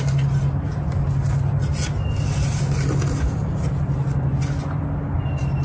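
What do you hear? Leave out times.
Steady low hum of the outdoor air-conditioner condenser unit running, with a metal shovel scraping and chopping into soil a few times.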